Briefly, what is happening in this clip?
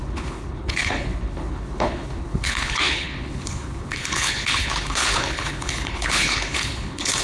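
Packaging being handled as a circuit board and its cables are unpacked: a cardboard box and a crinkly plastic anti-static bag rustle and crackle in irregular bursts, with small clicks.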